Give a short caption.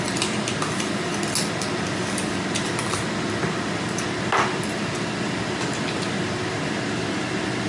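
Chopsticks and spoons clicking faintly against stainless-steel bowls while eating.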